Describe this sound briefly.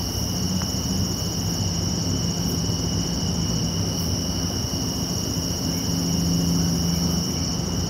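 Night insects chirring in a steady chorus: a continuous high trill at two pitches, unbroken throughout.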